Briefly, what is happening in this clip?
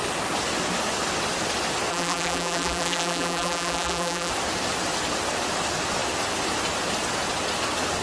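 Heavy monsoon rain falling steadily, spattering on wet ground and puddles, with water pouring off a roof edge.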